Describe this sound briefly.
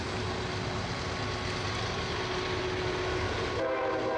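Two CSX diesel locomotives working hard as they approach with a heavily loaded gondola train, their engines running in a steady low drone that builds as they near.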